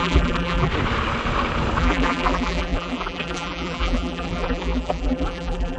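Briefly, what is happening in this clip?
Wind buffeting the camera microphone as a mountain bike rides fast along a dirt road, with the tyres rumbling over the dirt.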